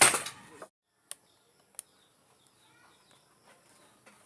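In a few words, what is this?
handling noise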